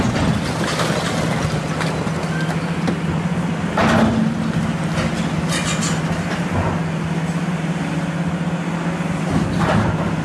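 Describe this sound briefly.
Large hydraulic rock breaker on an excavator hammering into solid quarry rock, over the steady low drone of the excavator's engine.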